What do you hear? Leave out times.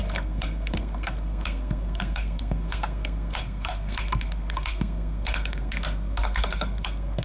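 Typing on a Keywalker IFD68 Pro 68-key mechanical keyboard fitted with Porcelain Blue switches.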